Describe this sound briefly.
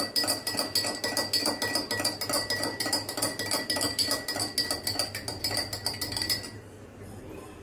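Steel spoon stirring lemon juice in a glass tumbler, clinking rapidly and evenly against the glass, which rings.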